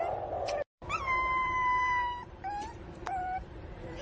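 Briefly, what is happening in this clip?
Miniature Pinscher puppy crying: many high-pitched whines and yelps, each falling steeply in pitch, coming in quick runs one after another. The uploader takes the crying for the puppy missing its mother.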